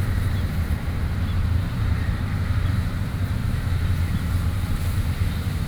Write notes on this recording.
The other side of the river there mower noise, The sound of the wind moving the leaves, Zoom H6 M/S